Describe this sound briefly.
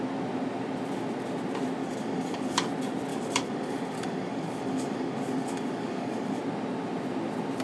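Steady mechanical room hum from a fan or air conditioning.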